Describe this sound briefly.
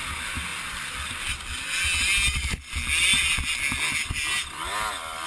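Two-stroke 85cc motocross bike engine revving up and down over and over as the rider accelerates, shifts and backs off along the track.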